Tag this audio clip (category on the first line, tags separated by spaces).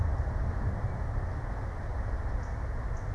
Soundscapes > Nature
meadow raspberry-pi nature field-recording phenological-recording alice-holt-forest natural-soundscape soundscape